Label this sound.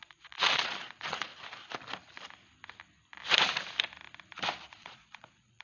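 paper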